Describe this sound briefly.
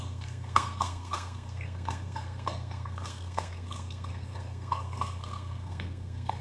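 A Doberman chewing and biting on raw turkey meat.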